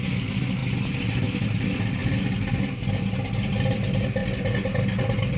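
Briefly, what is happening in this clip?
Small-block V8 in a 1986 Buick Regal idling with a choppy, loping idle, the sound of a big camshaft.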